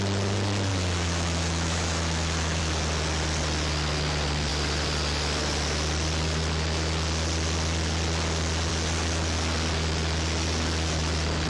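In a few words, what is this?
wind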